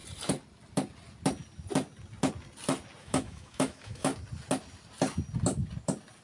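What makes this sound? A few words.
hammer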